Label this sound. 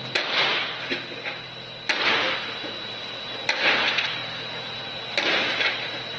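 impacts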